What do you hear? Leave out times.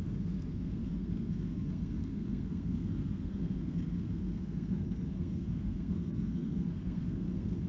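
Steady low cabin rumble of a Boeing 737-800 on the ground, heard from a seat over the wing as it taxis with its CFM56-7B turbofans running.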